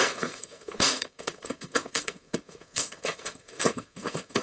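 Hard plastic casing of an Electrolux Turbomatic Z380 vacuum cleaner being handled and pulled apart: a run of light clicks and ticks with three sharper knocks, near the start, about a second in and about three seconds in.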